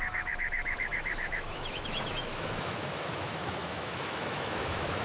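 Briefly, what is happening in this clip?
Outdoor nature ambience.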